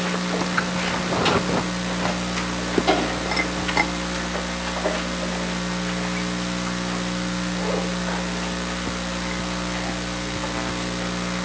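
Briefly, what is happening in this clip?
Steady low electrical mains hum.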